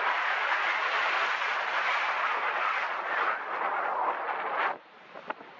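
Wind rushing over the microphone in a steady gusty roar, with a brief lull about five seconds in.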